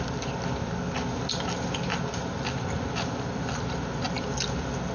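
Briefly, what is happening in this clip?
A person eating close to the microphone: chewing and wet mouth sounds from a mouthful of noodles and spicy stew, with a few sharp clicks.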